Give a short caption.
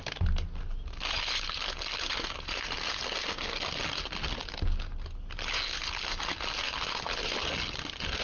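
Foil trading-card pack wrappers being torn open and crinkled by hand, pack after pack, in repeated bursts of crackling with short pauses between.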